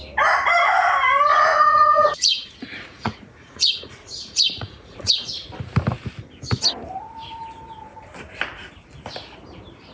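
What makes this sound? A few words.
rooster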